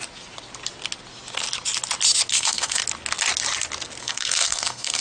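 Foil hockey card pack wrapper being torn open and crinkled by hand. The crackling starts about a second in and goes on in quick irregular bursts.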